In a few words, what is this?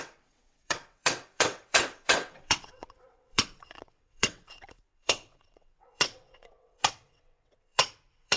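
hammer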